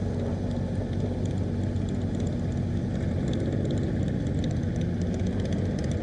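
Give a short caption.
Motorcycle engines running under way, with wind rushing over a helmet-mounted camera microphone.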